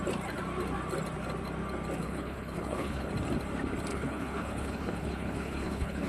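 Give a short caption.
Motor scooter engine running steadily while being ridden along a village road, heard from the rider's seat.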